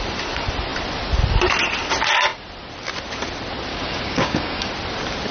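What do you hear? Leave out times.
Folded metal frame of a pop-up fire pit being pulled out of its fabric carry bag.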